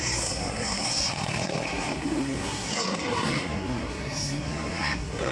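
Distant off-road racing engines droning across the track, their pitch rising and falling as riders rev, loudest about three seconds in.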